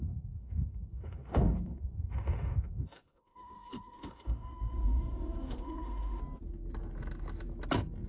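Minivan rear liftgate slammed shut with a single loud bang. Then keys jangle at the ignition under a steady high warning tone, and near the end two sharp clicks as the hand-release parking brake is let off.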